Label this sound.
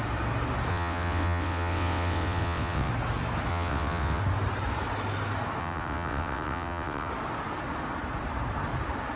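traffic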